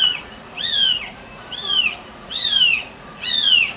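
A kitten mewing over and over: five high mews that each fall in pitch, about one a second, played through laptop speakers.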